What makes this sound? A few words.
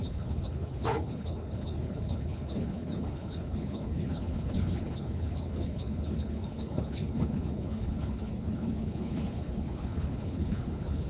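bus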